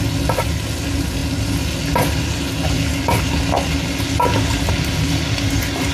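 Pork mince frying in a pan with a faint steady sizzle, while drained sweet corn is tipped and scraped out of a tin can into it, giving about five short sharp clicks.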